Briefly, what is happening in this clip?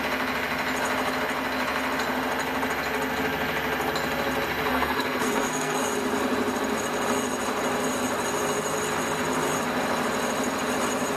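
Vertical milling machine running.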